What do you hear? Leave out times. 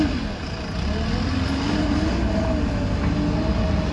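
JCB 3DX backhoe loader's diesel engine working under load.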